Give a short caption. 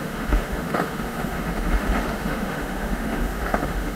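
Gravity luge cart rolling downhill on a concrete track: a steady low rumble and hiss from the wheels and rushing air, with a couple of faint knocks.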